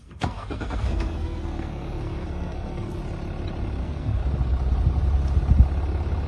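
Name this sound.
car engine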